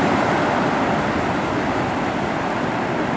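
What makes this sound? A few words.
surf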